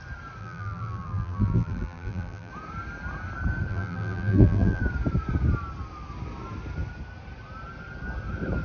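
Several emergency vehicle sirens wailing at once, their rising and falling tones overlapping, with one switching to a quicker yelp near the end. Low rumbles and thumps sound underneath, the loudest about halfway through.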